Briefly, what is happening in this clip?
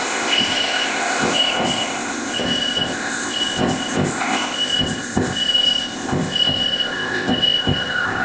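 Amada turret punch press and its automated sheet-handling system running, a steady machine hum made of several tones.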